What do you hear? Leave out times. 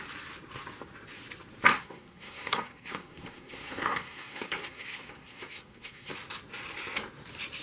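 Loose paper book pages being handled and shuffled, giving irregular soft rustles and taps.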